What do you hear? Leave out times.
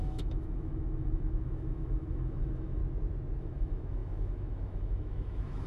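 Car driving, a steady engine and road rumble heard from inside the cabin.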